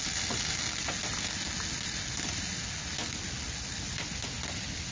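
Hot coffee pouring from a stainless steel percolator into a mug: a steady hiss that eases slightly, with scattered sharp pops.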